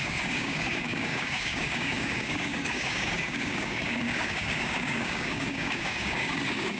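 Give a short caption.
Passenger train approaching and passing close by: the locomotive's engine hum grows louder.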